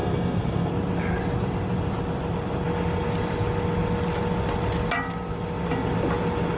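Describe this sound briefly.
Tractor engine idling with a steady hum. Over it come a few sharp metallic clicks and clanks as anhydrous hose couplers are fitted to the toolbar.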